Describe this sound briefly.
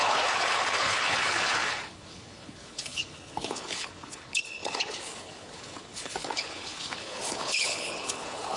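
Tennis ball struck by rackets and bouncing on a hard court, with short shoe squeaks, in rallies.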